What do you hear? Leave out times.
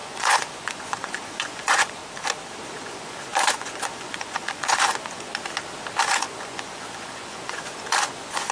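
Plastic Helicopter Cube puzzle being twisted by hand.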